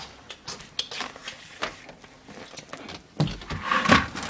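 Scattered light crackles and clicks, then louder crinkling of a plastic snack bag held close to the microphone near the end.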